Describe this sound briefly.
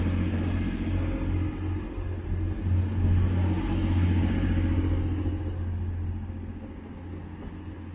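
TransPennine Express Class 185 diesel multiple unit pulling away under power as its coaches pass close by.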